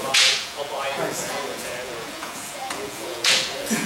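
Long wooden practice staffs in stick-fighting sparring, giving two sharp whip-like swishes or strikes, about half a second in and again near the end, with a voice briefly in between.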